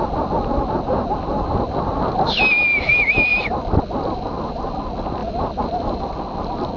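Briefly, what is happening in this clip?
Mountain bike rolling fast over a bumpy grass trail: a steady rumble of tyres and wind with small knocks and rattles from the bike.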